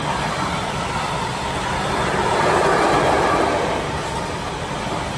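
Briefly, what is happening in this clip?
Train hauled by a ČD class 182 electric locomotive rolling past, a steady rumble and rattle of wheels on the rails.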